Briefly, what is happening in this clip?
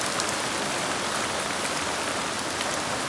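Hard rain falling steadily: an even hiss with the odd sharp tick of a nearby drop.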